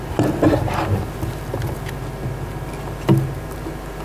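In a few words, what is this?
handling noise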